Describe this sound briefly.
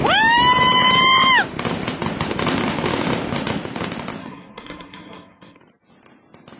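Aerial fireworks bursting and crackling.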